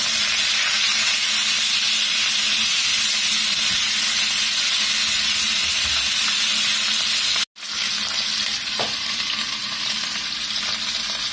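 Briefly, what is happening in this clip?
Marinated meat sizzling in hot oil in a frying pan.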